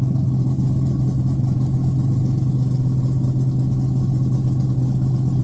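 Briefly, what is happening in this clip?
Drag car's V8 engine idling steadily.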